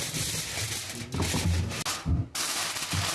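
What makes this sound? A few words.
aluminium foil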